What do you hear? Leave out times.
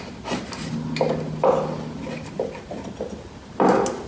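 Carburetor parts and gasket being handled on a Honda push-mower engine.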